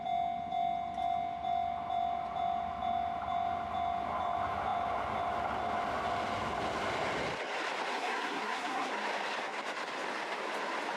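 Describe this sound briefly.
A railway level-crossing warning bell rings in quick repeated dings.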